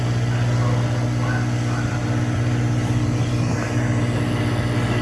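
Microwave oven running: a steady low electrical hum.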